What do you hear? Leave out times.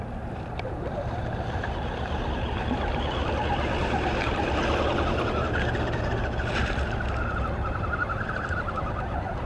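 Electric RC crawler truck's motor whining steadily as it drives over leafy ground.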